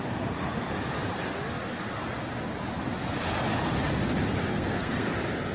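Small sea waves breaking and washing up a sandy beach, swelling louder about three seconds in as one wave comes in, then easing off.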